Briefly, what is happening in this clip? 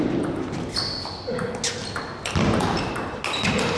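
Table tennis points being played: the celluloid ball clicking off the bats and the table in rapid, irregular rallies, echoing in a large hall, with bursts of spectators' voices between points.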